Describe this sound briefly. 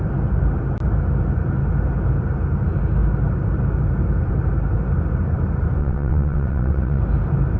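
Steady low rumble of a car heard from inside the cabin, even and unchanging throughout.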